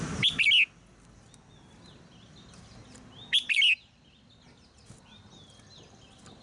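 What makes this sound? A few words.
bulbul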